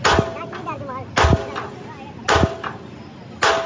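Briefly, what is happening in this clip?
Hammer striking metal.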